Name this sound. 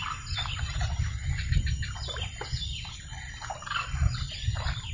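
bird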